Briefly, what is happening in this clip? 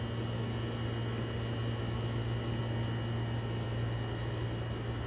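Steady low mechanical hum, unchanging, with faint steady higher tones above it.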